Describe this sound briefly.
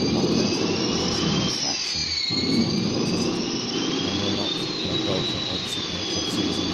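Loud jet-engine-like noise: a steady rush over a low rumble, with several high whining tones that slide slowly up and down and cross one another.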